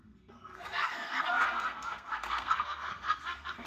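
A small group of people laughing and shouting together, breaking out loudly about a second in.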